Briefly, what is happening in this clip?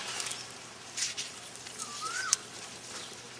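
Lumps of coal knocking and scraping as they are picked up and loaded by hand into wicker baskets.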